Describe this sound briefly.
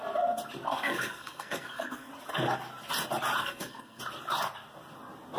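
Water splashing in a plastic baby bathtub as a two-month-old baby is washed, with short whimpering cries from the baby coming in irregular bursts.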